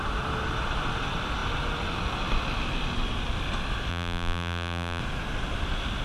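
Semi-trailer truck hauling a shipping container drives past and away, a steady engine and tyre noise with no clear peak. Wind rumbles on the microphone throughout.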